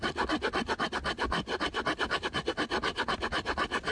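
Small multitool wood-saw blade of an MKM Campo 8 sawing through a branch in rapid, even back-and-forth strokes, cutting easily, stopping right at the end.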